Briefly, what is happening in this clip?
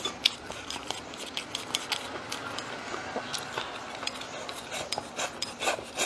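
Wooden chopsticks clicking and scraping against a ceramic bowl as rice is shoveled into the mouth, with close-miked chewing and biting. The clicks come thick and irregular throughout.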